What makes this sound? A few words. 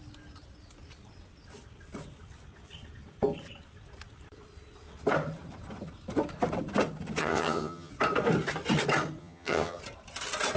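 hand tools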